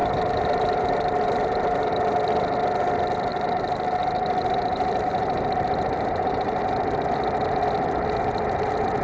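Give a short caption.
Go-kart engine heard from on board the kart while lapping, its note rising and falling with speed.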